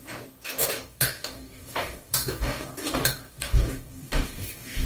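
Metal fork clinking and scraping on a ceramic plate while eating: faint short clicks at an irregular pace, about two a second.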